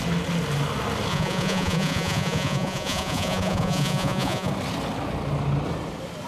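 Toyota SUV's engine running at low speed as it drives over a rutted mud road, with tyres splashing and squelching through muddy puddles, loudest about three to four seconds in.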